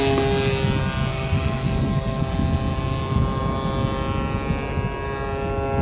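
Engine and propeller of a 106-inch Hangar 9 Piper Cub radio-controlled model plane in flight overhead, running at a steady, even pitch.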